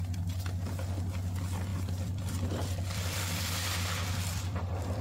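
A sponge soaked in Pinalen pine cleaner being squeezed by hand: small wet clicks and crackles, then a longer, denser hissing crackle of liquid and foam from about two and a half seconds in. A steady low hum runs underneath.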